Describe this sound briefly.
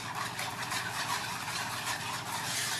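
Wire whisk beating a runny yogurt mixture in a plastic bowl: a steady scraping swish of the wires against the bowl and through the liquid.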